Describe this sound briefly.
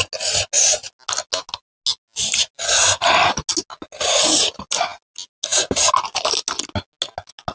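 Crisp panipuri shells being crunched and chewed, with sharp crackling bites coming in bursts and short quiet gaps between mouthfuls.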